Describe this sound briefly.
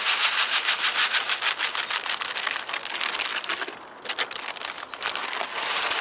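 Small 2 mm and 4 mm fishing pellets poured from a crinkling plastic bag into a bait bowl: a dense pattering of tiny grains.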